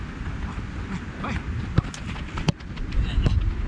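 Wind buffeting the microphone, with a few sharp thuds of a football being struck during a one-touch passing and shooting drill.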